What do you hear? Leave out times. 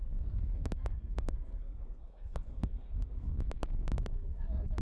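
Wind buffeting the microphone.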